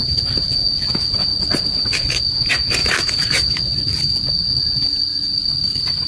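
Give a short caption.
An insect chirring one steady, unbroken high-pitched note. Scattered sharp clicks and knocks sound over it.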